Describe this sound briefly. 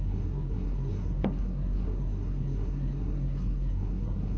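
Fishing trawler's engine running with a steady low drone, with a few short sharp knocks over it.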